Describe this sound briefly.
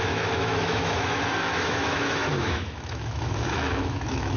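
Drag race car engines revving hard, their pitch climbing and falling repeatedly.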